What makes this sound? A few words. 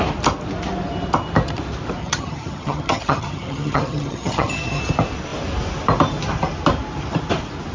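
chopping block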